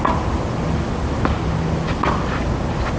Cedars Tennis Resort, Longboat Key, Florida, USA - Cedars Tennis Resort
Recording of tennis on the terre battue.
26 March, ~13:00